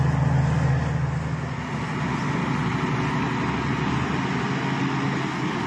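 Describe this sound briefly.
Shantui SD16 crawler bulldozer's diesel engine running steadily as it pushes earth.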